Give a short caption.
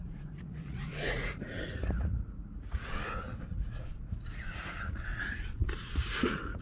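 A rock climber breathing hard.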